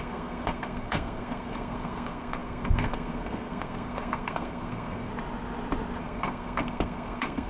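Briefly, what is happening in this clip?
Plastic snap-in cover strip of a Toshiba Satellite C655 laptop being pressed back into place by hand along the top of the keyboard: scattered, irregular plastic clicks, with a few sharper snaps as the clips seat. A faint steady hum sits underneath.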